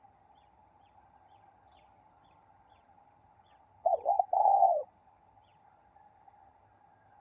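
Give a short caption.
A caged decoy spotted dove cooing.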